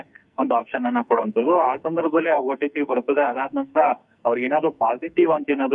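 Speech only: a news reporter talking almost without pause, the voice cut off above the middle treble like a phone line.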